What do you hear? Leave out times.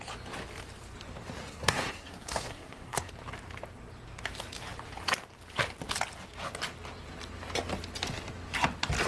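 Nike mesh sneakers being pressed and stomped into wet mud: irregular squelching and crunching as the shoes shift in the soil. A steady low hum runs underneath.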